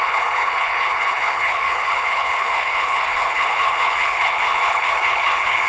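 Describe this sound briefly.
Sound decoder in an H0 HAG model of the Swiss Bm 4/4 II diesel locomotive, playing its diesel engine sound through the model's small speaker.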